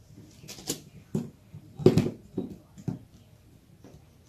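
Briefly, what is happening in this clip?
Small plastic acrylic paint bottles clicking and knocking together as a hand picks through them: a string of irregular sharp knocks.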